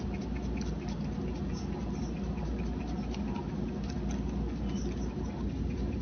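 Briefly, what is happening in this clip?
Dried Italian seasoning shaken from its container onto a pizza: rapid, irregular light ticks and taps over a steady low hum.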